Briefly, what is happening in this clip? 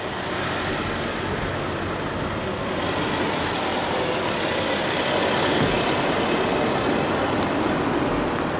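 A Saab 9-5 funeral limousine driving slowly past at close range.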